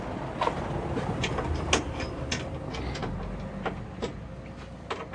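Scattered light clicks and taps of a screwdriver on the screws and metal mounting bracket of a van's awning, over a low steady background hum.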